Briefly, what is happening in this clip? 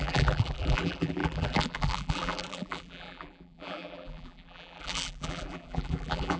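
Climbing an old wooden ladder with the camera held in hand: repeated knocks, bumps and scrapes of the camera and hands against the wooden rails and rungs.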